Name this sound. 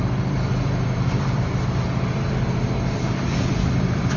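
machine hum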